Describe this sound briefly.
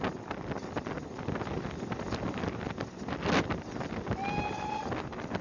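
Wind buffeting the microphone at the window of a steam-hauled passenger train running at speed, with irregular knocks from the wheels on the track.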